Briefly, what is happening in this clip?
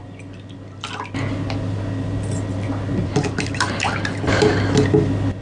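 Eggs beaten with wooden chopsticks in a glass bowl.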